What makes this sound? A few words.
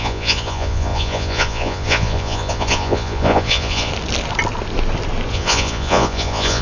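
chewing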